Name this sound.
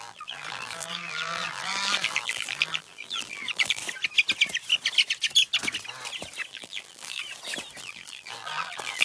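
chicks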